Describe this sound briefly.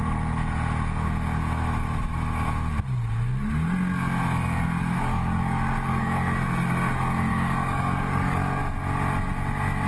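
Ducati SportClassic Sport 1000's air-cooled L-twin engine pulling uphill, heard onboard with wind rush.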